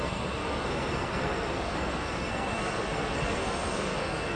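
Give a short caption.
Boeing 737 jet airliner's engines during approach and landing.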